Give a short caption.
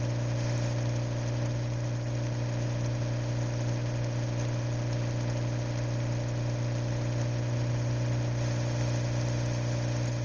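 A steady low mechanical hum, even and unchanging throughout.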